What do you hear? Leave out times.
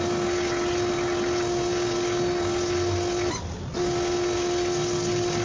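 Pressure washer running and spraying water, a steady motor hum over a hiss of water.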